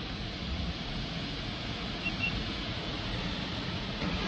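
Steady quiet background hiss with a click at the start and a brief faint high beep about halfway through. Right at the end a car engine, a Peugeot 3008 that would not crank before its battery-protection (BPGA) unit was replaced, begins to start, with a low rumble rising.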